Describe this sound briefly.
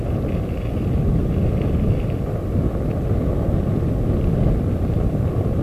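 Steady low rush of wind buffeting the microphone as a mountain bike rides along, with a couple of faint clicks.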